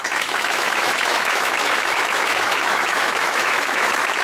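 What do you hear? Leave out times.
Audience applauding.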